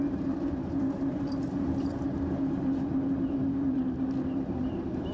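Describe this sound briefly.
Riding noise of a bicycle on a paved path, picked up by a bike-mounted action camera.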